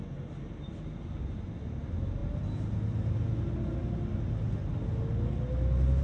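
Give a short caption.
EMT Valencia city bus in motion.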